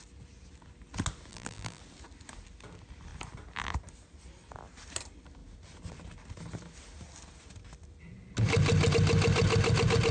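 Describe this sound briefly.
Sewing machine stitching a purse side seam in two runs, each a fast, even stitching rhythm with a steady hum.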